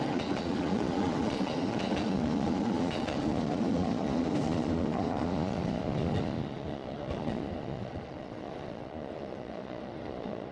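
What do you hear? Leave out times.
JR East 701 series 5000-series electric train passing at low speed, its wheels clicking over the rail joints.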